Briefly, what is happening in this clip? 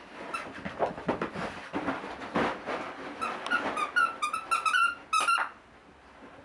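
A yellow Labrador chewing and mouthing a plush squeaky toy: rustling and chewing.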